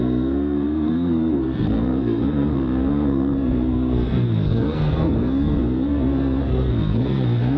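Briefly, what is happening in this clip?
Motocross dirt bike engine revving hard.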